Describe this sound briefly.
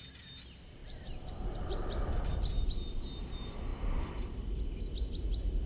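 Many short, high-pitched chirps, like birds and insects in a forest.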